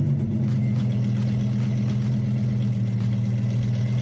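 Supercharged Lamborghini Huracán V10 idling high and steady just after a cold start, its pitch settling slightly in the first half second.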